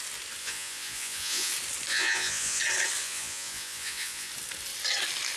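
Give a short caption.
Marinated chicken sizzling steadily on a hot ridged grill pan.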